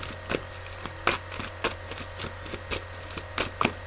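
A few light, scattered clicks and taps of tarot cards being handled while another card is drawn from the deck, over a steady low electrical hum.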